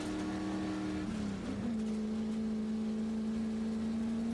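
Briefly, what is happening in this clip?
1967 Shelby GT350's V8 engine at full race effort, heard from inside the cabin.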